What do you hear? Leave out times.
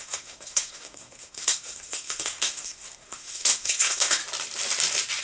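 Trading card packaging being torn open and crinkled.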